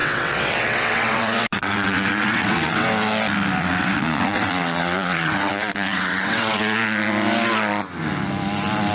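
Dirt bike engines racing on a dirt track, the pitch climbing and falling over and over as riders rev through the gears and back off for corners. There is a brief sudden break about one and a half seconds in and another near the end.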